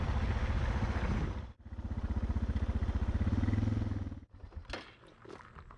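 Suzuki dirt bike's single-cylinder engine running while riding, with a steady rush of noise over it. The sound breaks off abruptly just before one and a half seconds in and picks up again, the engine rising a little in pitch. It cuts off sharply about four seconds in, leaving only faint clicks.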